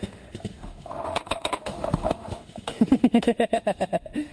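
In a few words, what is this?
laughter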